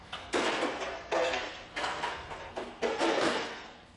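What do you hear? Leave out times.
Someone handling things in a kitchen.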